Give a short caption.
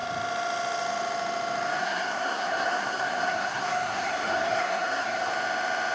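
Electric drive motor of a 1/16 scale RC tugboat whining steadily under way.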